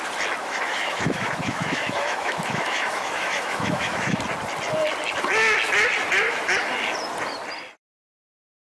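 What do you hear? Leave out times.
Mallards quacking during a fight between drakes.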